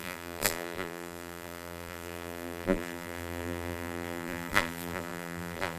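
A few short, light clicks a second or two apart, about four in all, over a quiet room: a spatula tapping and scraping against a plastic jug as thick apple-sauce pudding is scraped out into a cake tin.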